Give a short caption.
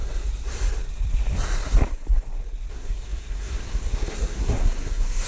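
Wind buffeting the microphone in gusts, with a low rumble, plus scattered short rustles and crackles.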